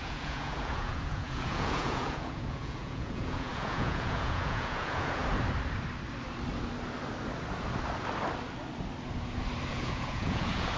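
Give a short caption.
Sea waves breaking and washing up the sand.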